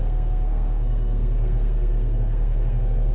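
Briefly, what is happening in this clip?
Kubota SVL95 compact track loader's diesel engine running hard, heard from inside the cab, with a steady whine from the hydraulics driving a Promac drum mulcher as it grinds brush.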